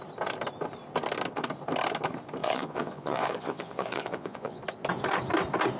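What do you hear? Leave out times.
Ratchet wrench clicking as a 9/16-inch socket loosens the threaded rod of a pool filter's tank clamp. It clicks in short runs.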